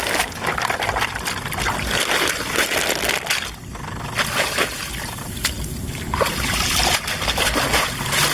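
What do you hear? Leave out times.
Hands splashing and sloshing in shallow water and rustling through wet grass and weeds while picking snails.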